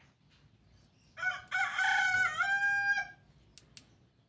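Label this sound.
rooster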